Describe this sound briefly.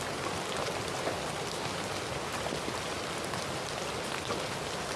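Gentle rain falling steadily: a soft, even hiss with frequent sharp drop ticks at irregular intervals.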